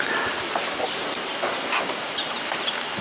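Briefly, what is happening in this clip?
Small birds chirping faintly in the open air, many short high notes sliding downward, over a steady outdoor hiss with a few soft clicks.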